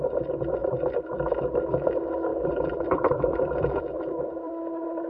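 Steady machine hum with a few fixed tones, one lower and several higher, and frequent light clicks and ticks throughout: the background noise on the soundtrack of spacewalk camera footage.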